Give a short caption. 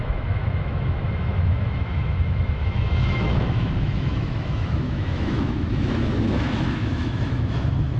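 Jet engines of a Boeing 737-800, CFM56 turbofans, running at high power as the airliner rolls along the runway.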